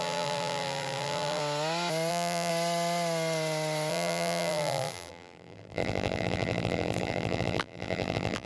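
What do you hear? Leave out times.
Stihl MS462 two-stroke chainsaw with a ripping chain on a long bar cutting lengthwise along the grain of a white fir log at full throttle, its pitch wavering as the chain loads in the cut.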